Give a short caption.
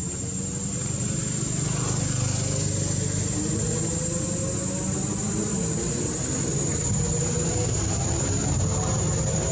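Steady high-pitched insect drone.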